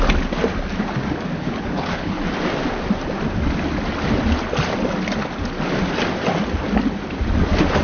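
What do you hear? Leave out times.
Small sea waves washing and lapping at the shore, recorded just above the waterline.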